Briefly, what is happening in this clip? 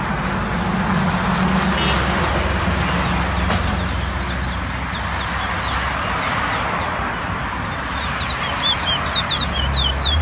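Small caged songbird singing in runs of rapid, high chirping notes.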